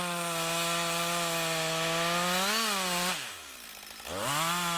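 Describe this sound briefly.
Husqvarna 562 XP two-stroke chainsaw cutting into a conifer trunk at full throttle, its pitch wavering slightly under load.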